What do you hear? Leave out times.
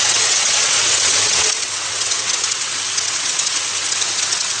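N-gauge model electric trains running on the layout's track: a steady hiss of wheels and motors with light clicking over the rail joints.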